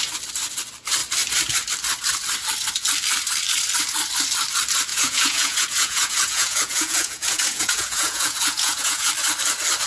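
Montreal steak seasoning shaken from its container onto a rack of ribs on aluminum foil: a rapid, gritty, rhythmic rattle, with brief pauses about a second in and again near the middle.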